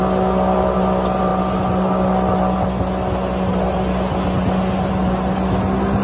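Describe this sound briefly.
Heavy truck engine running at steady revs while fording a deep river, over the rush and splash of water.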